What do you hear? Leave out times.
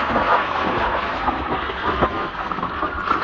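Shallow water splashing and sloshing around a person's legs as she wades through it toward the shore.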